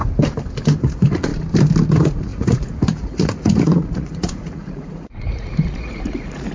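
A freshly landed hamour (grouper) thrashing on the boat: a fast, irregular run of slaps and knocks for about five seconds. The sound then cuts off abruptly to a quieter, steady background.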